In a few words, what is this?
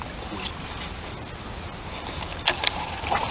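water splash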